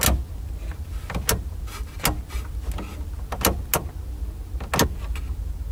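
Half a dozen sharp, single clicks of switches and knobs being worked on a control console, spaced irregularly over a low steady hum.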